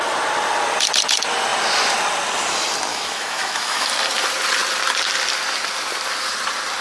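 A camera shutter firing a quick burst of about four clicks about half a second in, with a few fainter clicks later, over steady outdoor background noise.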